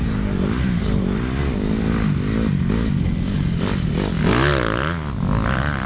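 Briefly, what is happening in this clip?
Motocross bike engines revving on a dirt track, the pitch rising and falling over and over as the riders open and close the throttle.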